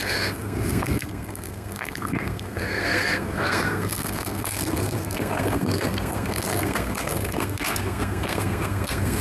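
Close-miked eating: a man chewing mouthfuls of gravy-soaked egg omelette, with irregular clicking mouth sounds throughout.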